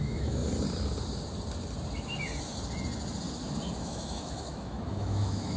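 Steady high-pitched insect drone, cicadas or crickets, with a few faint short bird chirps about two to three seconds in, over a low rumble of outdoor background noise.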